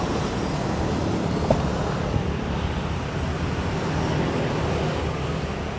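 Road traffic passing on a nearby street, a steady rumble of engines and tyres, with one short click about one and a half seconds in.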